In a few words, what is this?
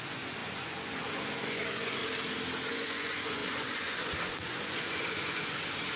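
vehicle engine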